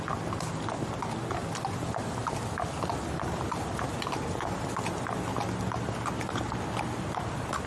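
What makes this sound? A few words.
horse hooves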